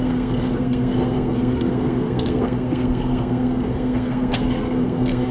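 A person chewing a mouthful of grilled chicken sandwich: soft, wet mouth clicks and squishes, over a steady hum in the room.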